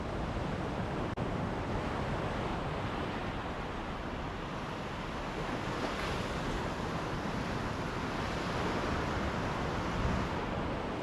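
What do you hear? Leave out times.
Mediterranean surf washing onto a sandy beach: a continuous rush of breaking waves that swells and ebbs.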